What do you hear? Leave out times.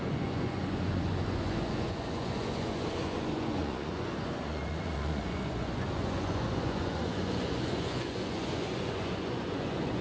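Heavy diesel traffic driving past close by: big modern farm tractors with a double-decker bus and cars, engines running with steady deep drone and continuous tyre noise.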